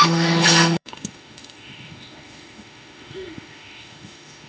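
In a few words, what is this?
zebra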